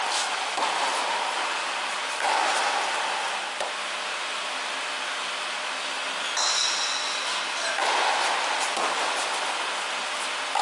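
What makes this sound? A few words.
tennis ball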